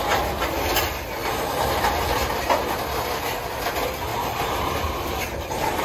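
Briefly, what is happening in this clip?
Freight cars rolling past on steel wheels: a steady rumble with a few sharp, irregular clacks as the wheels cross rail joints.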